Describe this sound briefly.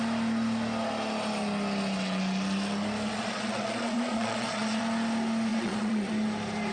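BMW E30 3 Series car engine held at high revs as the car spins on wet tarmac.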